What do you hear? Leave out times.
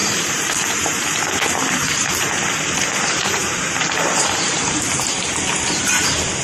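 Deep-frying oil sizzling around taro root (arbi) pieces in a steel kadhai: a faint, steady hiss with scattered small crackles.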